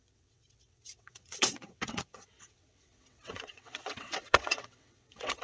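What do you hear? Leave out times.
Scattered clicks, taps and short scrapes of a Commodore 64's plastic case being handled, turned over and screwed shut, with a few sharper knocks.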